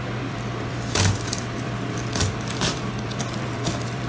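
Kitchen scissors working at the packing tape on a cardboard box: one sharp snap about a second in, then a few lighter clicks.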